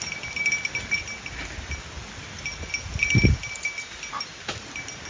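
A small bell jingling in short, irregular tings with the walker's steps. A low thump on the microphone a little past halfway is the loudest sound.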